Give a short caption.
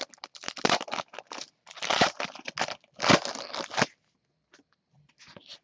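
A trading card pack wrapper being torn open and crinkled by hand.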